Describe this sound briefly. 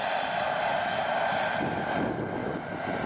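Radio-controlled model helicopter with a small gas-turbine engine, running as it hovers low: a steady rush of turbine and rotor with a high whine whose pitch drifts up and down.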